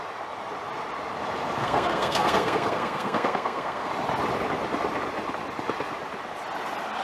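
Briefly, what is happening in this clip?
Blue ICF passenger coaches of an Indian Railways express passing at speed close by: a steady rush and rumble with rapid wheel clatter over the rail joints, swelling louder several times.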